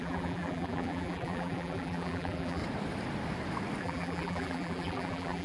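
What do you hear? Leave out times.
Steady rush of surf waves breaking and washing onto a beach.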